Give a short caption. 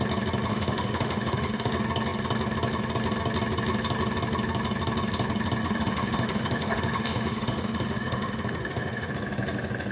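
Antique lamp fan's hot-air engine running steadily, its crank and piston making a fast, even clatter over the whir of the spinning fan blades.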